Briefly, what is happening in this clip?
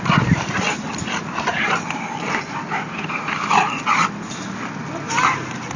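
A Rottweiler and a golden retriever play-fighting, giving short scattered growls and whines.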